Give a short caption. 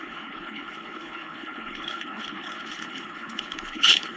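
Clear plastic packaging bag crinkling and rustling as it is handled.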